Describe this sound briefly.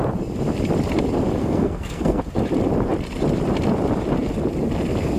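Downhill mountain bike ridden fast down a dirt and rocky trail: a loud, constant mix of wind buffeting the camera microphone, knobbly tyres on gravel and chain and suspension rattling, with frequent knocks over rocks and roots.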